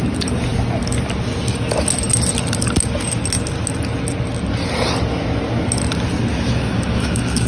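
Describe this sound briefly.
Close-up handling noise and movement of a Newfoundland dog.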